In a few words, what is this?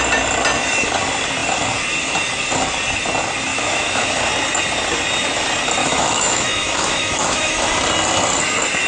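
hand mixer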